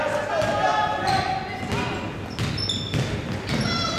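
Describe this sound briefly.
Basketball game in a gym: a ball bouncing on the hardwood floor amid shouting voices of players and spectators.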